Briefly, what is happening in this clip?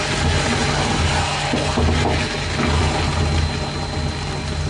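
Potato and aubergine curry sizzling gently in a frying pan as a spatula stirs it.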